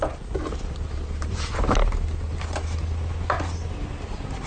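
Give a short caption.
Handling sounds from fitting the covering into a gauge hole of a vinyl-covered dashboard panel.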